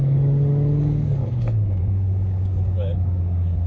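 Car engine droning inside the cabin while driving; about one and a half seconds in its pitch drops as the revs fall, then it runs on steady.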